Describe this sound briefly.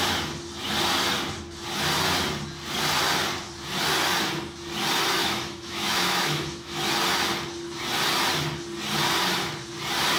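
DIY pick-and-place machine's gantry, driven by JMC servo motors on high-speed ball screws, moving back and forth in repeated test moves.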